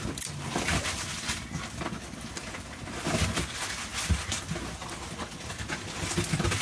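Small open wood fire crackling with irregular clicks and pops, with a few faint low animal calls now and then.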